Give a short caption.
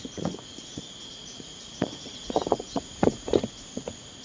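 Footsteps crunching in dry leaf litter: scattered, irregular, faint steps, with a steady high-pitched whine throughout.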